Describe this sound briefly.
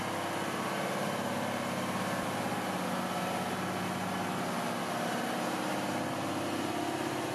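Diesel engine of a 2003 Mack CH613 tandem-axle day cab tractor running as the truck drives around. It fades as the truck pulls away and grows louder again as it comes back, with a high whine that falls in pitch and later rises.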